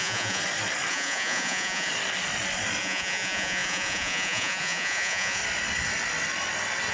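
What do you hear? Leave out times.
Electric power saw cutting through an OSB board, running steadily under load.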